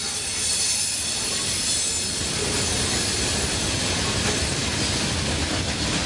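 Freight train rolling past close by: a steady rumble of boxcars and covered hopper cars on the rails, with a thin high squeal of wheels over it. The rumble gets louder about two seconds in.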